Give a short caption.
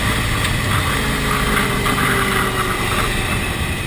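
Touring motorcycle engine running at low speed with wind rush, heard from a helmet-mounted camera.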